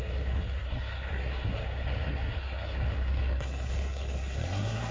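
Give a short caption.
Bobcat S185 skid steer's diesel engine running.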